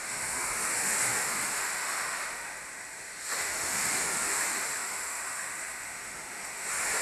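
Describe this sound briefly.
Black Sea waves breaking on a pebble beach.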